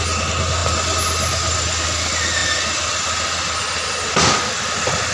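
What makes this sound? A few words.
car engine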